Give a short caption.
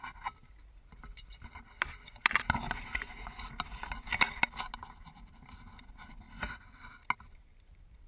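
Water splashing and sloshing against the side of a kayak as a hooked ray is drawn alongside and grabbed at the surface, with knocks and scrapes from handling.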